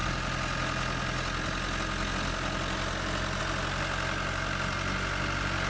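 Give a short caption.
Cat skid steer's diesel engine running.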